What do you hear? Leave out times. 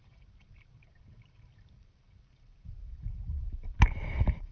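Low wind rumble on a kayak-mounted action camera's microphone.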